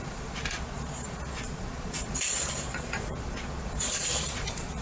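Small plastic model-kit parts being handled: a few light clicks, a sharper click about two and a half seconds in, and a short rustle near four seconds.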